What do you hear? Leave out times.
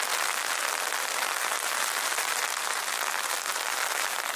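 Heavy rain pattering densely, a steady crackling hiss with no deep rumble under it.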